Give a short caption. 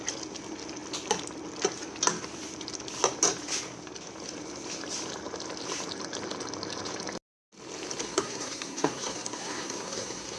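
Stew simmering in a stainless steel pot while a metal ladle stirs it.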